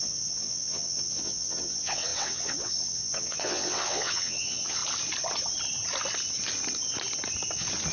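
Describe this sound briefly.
Water sloshing and splashing as a person wades through shallow swamp water, with scattered knocks and clicks, over a steady high-pitched drone of insects.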